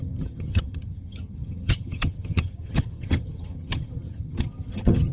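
Clothes hangers clicking and scraping along a metal rack rail as shirts are pushed aside one at a time: irregular sharp clicks, with the loudest cluster near the end.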